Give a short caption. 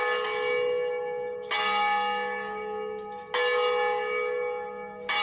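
A single church bell swung full circle in the Ambrosian system, rung a distesa for noon.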